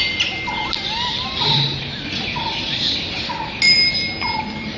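Outdoor ambience with a bird calling over and over in short rising-and-falling notes, about two a second. A single sharp click comes about a second in, and near the end a metallic chime is struck once and rings for about a second.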